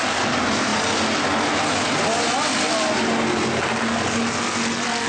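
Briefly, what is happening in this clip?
Hobby stock race car engines running on a dirt oval, their pitch rising and falling as the cars accelerate and pass.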